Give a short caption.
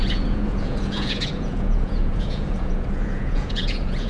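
Small songbirds chirping in the bare trees: many short, high chirps in quick succession, with a few higher notes now and then.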